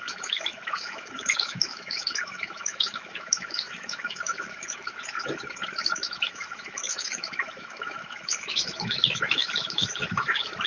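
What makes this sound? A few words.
water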